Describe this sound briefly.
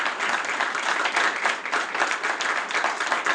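Audience applause: a small seated crowd clapping steadily throughout, many hands at once.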